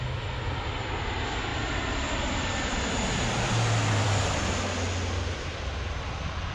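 A Lockheed C-130J Super Hercules turboprop transport passing by under engine power. Its loud, steady drone swells to a peak about four seconds in, and the engine pitch drops as it goes past.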